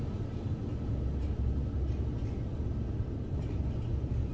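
Steady low indoor rumble of room background noise, with a few faint soft ticks.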